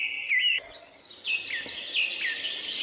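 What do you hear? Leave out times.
Many small birds chirping and twittering.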